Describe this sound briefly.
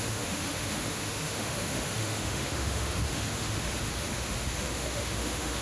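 Steady rush of water pouring and splashing into a small fish pond.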